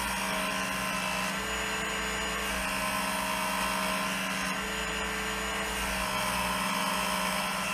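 Work Sharp electric belt knife sharpener running, its motor and abrasive belt grinding a steel blade drawn through the guide. The pitch steps up and down every second or two as the blade makes repeated passes.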